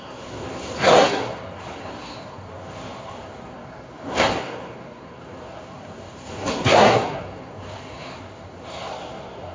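Three sharp, forceful exhalations by a karateka performing the kata Suparinpei, each breathed out hard with a technique, about one, four and a half and seven seconds in.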